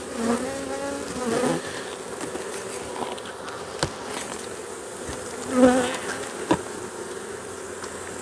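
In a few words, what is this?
honeybees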